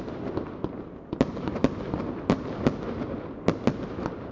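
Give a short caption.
Aerial fireworks display: shells launching and bursting in rapid volleys of sharp bangs, each bang trailing off in a reverberant rumble.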